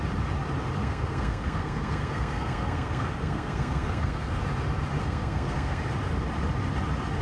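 Steady road noise of a car driving at highway speed, heard from inside the cabin: an even low rumble with no breaks.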